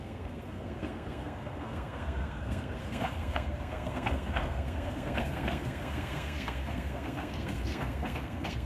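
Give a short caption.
V3A-93 articulated electric tram running along street track, a steady rumble with road traffic.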